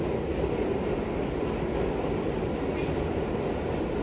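R68 subway car running through the tunnel, heard from inside the car: a steady, loud rumble of wheels on rail.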